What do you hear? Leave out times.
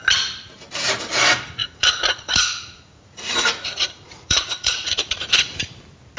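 Fired ceramic pieces and refractory kiln setters scraping against each other as they are slid out of stacked racks. A series of short rasping scrapes with a few sharp clicks.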